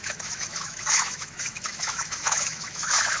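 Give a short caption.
Dried sand-cement chunk crumbling in bare hands, its grit and small lumps pattering and splashing into a tub of water.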